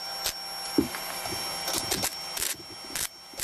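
Lincoln 140HD flux-core wire-feed welder arc crackling with sharp spatter pops while tack-welding thin sheet-metal body panels together. The steady crackle stops about two and a half seconds in, followed by a couple of short pops.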